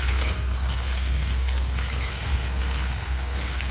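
Outdoor ambience: wind rumbling steadily on a phone's microphone under a steady high hiss, with one short high bird chirp about two seconds in.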